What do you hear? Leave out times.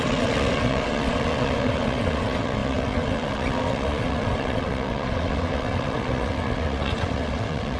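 John Deere 850K crawler dozer's diesel engine running steadily with a low rumble as it pushes sand, slowly growing fainter as the machine works away.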